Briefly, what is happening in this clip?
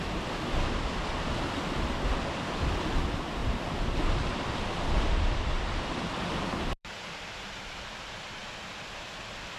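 Mountain waterfall rushing over rocks: a loud, steady hiss of falling water, with gusts of wind on the microphone in the first part.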